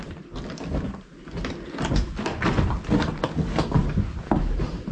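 Footsteps crunching and scraping over loose slate rubble, with stones knocking and clattering underfoot in an irregular run of sharp clicks, several a second.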